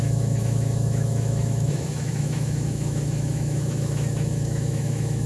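Steady low machine hum with faint higher overtones, dipping slightly in level about two seconds in.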